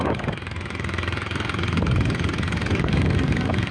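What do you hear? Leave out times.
A motor vehicle engine running steadily at low revs, idling or ticking over, with street noise.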